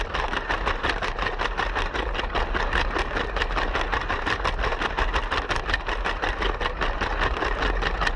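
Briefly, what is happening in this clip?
A Lego train's small electric motor running, heard up close through the camera riding on the train.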